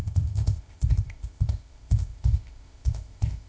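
Computer keyboard being typed on: an irregular run of keystrokes, about three or four a second, each a click with a dull thud, as a layer name is typed in.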